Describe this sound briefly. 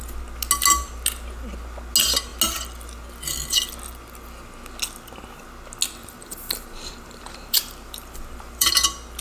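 Close-up mouth sounds of eating spaghetti in meat sauce: noodles slurped off the fork and wet chewing, with many short, sharp smacking clicks and a few longer slurps.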